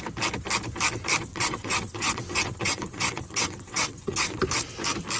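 Ratcheting screwdriver clicking in a steady rhythm, about five clicks a second, as a plastic trim screw is backed out.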